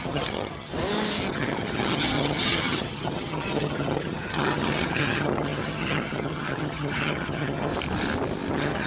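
Motocross bikes running around a dirt track, their engines revving up and down in pitch as the riders work the throttle through the corners.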